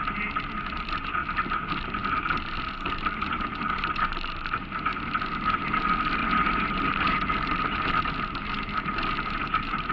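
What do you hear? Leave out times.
ATV engine running steadily while riding over a bumpy dirt trail, heard from a camera mounted on the machine's front, with a steady whine and occasional knocks from the bumps.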